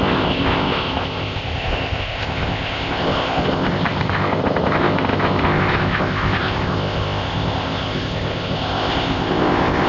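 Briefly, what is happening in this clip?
KTM EXC 450 four-stroke single-cylinder enduro engine under way on a dirt trail, the revs rising and falling as the throttle is worked.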